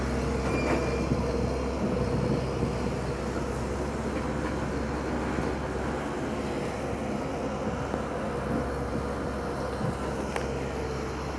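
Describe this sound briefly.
Komatsu PC130 hydraulic excavator's diesel engine running steadily.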